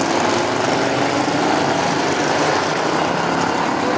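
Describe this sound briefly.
Street stock race cars' engines running around a dirt oval, their pitch rising and falling as the cars accelerate and pass.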